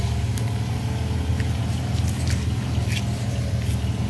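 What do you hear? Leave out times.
Off-road vehicle engine idling steadily with a low, even hum, and a few faint light ticks.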